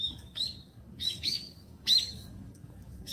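A bird calling with short chirps, about seven spread over a few seconds, the loudest a little after one and a half seconds in.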